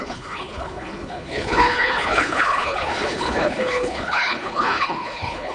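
Several young children's voices chattering and calling out over one another, getting busier and louder about one and a half seconds in.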